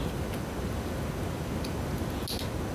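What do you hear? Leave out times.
A handful of short, sharp clicks, spaced irregularly, as a metal pick pries at the yellow plastic wrapping of a laptop CMOS coin battery to tear it open.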